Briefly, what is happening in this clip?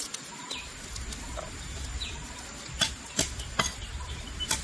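A blade chopping on wood.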